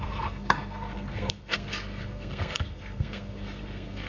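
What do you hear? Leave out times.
Kitchen scissors snipping through a toasted ham-and-cheese tortilla, a string of irregular sharp clicks and crunches with light knocks against a plate, over a steady low hum.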